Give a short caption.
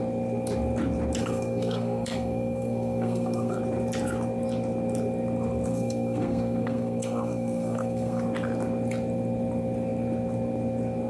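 A person chewing food with small wet mouth clicks and smacks scattered irregularly, over a steady electrical hum.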